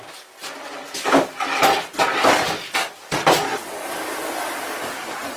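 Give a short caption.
Knocks, scrapes and clatter of wicker furniture being shifted and a plywood cabin-floor panel being lifted aside in a wooden boat's cabin, in irregular bursts with quieter gaps.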